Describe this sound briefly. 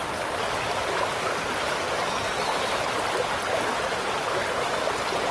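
Steady rush of shallow flowing water.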